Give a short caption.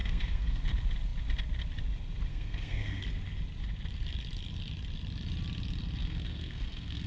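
Motorcycle engine running at road speed with wind rushing past the rider.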